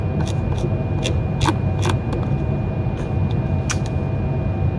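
Scattered light clicks of a computer being worked by hand while searching a web page, about ten irregular clicks with the sharpest near four seconds in. Under them, a faint steady hum with a thin high tone.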